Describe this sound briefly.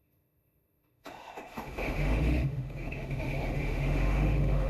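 1977 Pontiac Trans Am's 455 V8, freshly fitted with a rebuilt carburetor, started up.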